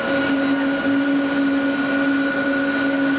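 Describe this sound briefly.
Pratt & Whitney PW4074 turbofans of a Boeing 777-200 running at low taxi power as the airliner rolls along the apron: a steady engine whine with a strong low hum and higher tones over a rushing noise.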